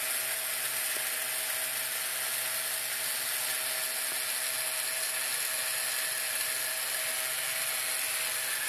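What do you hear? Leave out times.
The electric lift motor and gearing of a 1965 Acosta MTA4 motorised toaster running steadily, whirring as it slowly raises the toast.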